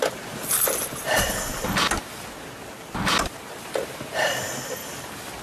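Car keys rattling in the ignition while the car is tried in short, separate attempts: a few clicks and two brief bursts, about one and a half and three seconds in. The engine does not catch and the car fails to start.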